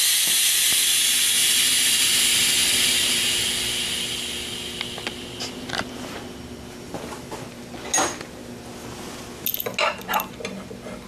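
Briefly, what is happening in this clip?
Residual CO2 venting through the bleed valve of a StepX-3000 CO2 compressor and extraction machine.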